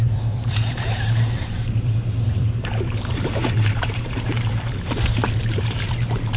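A hooked striped bass splashing and thrashing at the water's surface beside a kayak as it is reeled in. Short splashes and ticks come in the second half. A steady low hum runs underneath throughout.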